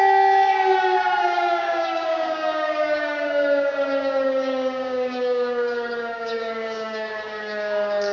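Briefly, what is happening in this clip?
Village fire siren, an electromechanical motor siren, sounding the volunteer fire brigade alarm.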